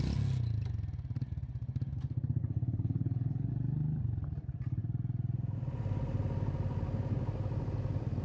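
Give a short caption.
Engines running.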